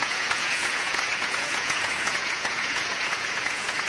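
Heavy rain falling steadily and loudly, a dense even hiss of countless small drop impacts.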